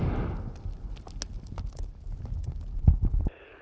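The rumble of a controlled explosion destroying IEDs dying away, with scattered clicks and thuds of stones and debris raining down. It cuts off suddenly about three and a half seconds in.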